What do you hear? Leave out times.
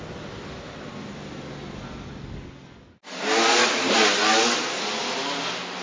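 Ferrari 250 GTO's 3-litre Colombo V12 running at low revs as the car rolls slowly.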